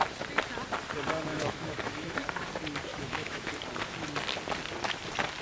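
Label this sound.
footsteps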